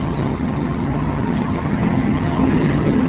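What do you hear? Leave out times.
City street ambience.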